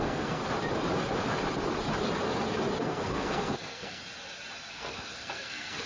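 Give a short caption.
Steady running noise of a railway carriage on the rails.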